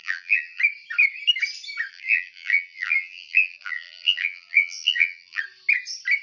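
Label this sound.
bulbul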